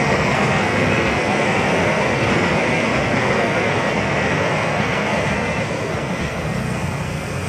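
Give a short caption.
Argo Dwipangga passenger train's coaches rolling past, a steady rumble of wheels on rail that fades away gradually as the last cars go by, mixed with motorcycles passing close.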